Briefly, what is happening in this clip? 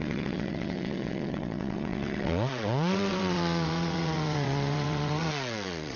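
Stihl top-handle two-stroke chainsaw cutting through a eucalyptus stem.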